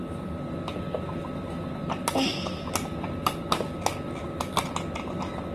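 Light, irregular clicks and taps of plastic on plastic as a small decoration is fitted onto the top of a white plastic toy bird cage.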